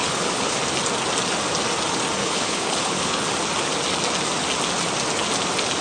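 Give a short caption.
Steady rain falling on a flooded paved surface, drops splashing into standing water, at an even level throughout.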